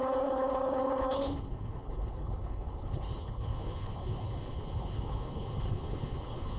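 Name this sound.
train horn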